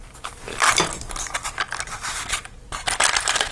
Sound effects > Objects / House appliances
matchstick strasbourg - 2022